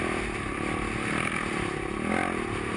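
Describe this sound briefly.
A quad (ATV) engine heard from on board while riding over sand dunes. It revs up and down again and again as the throttle is worked, over a steady rush of wind noise.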